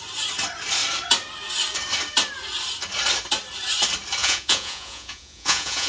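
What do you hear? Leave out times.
Metal kitchenware clattering: an irregular run of knocks, clinks and scrapes of baking tins and utensils being handled.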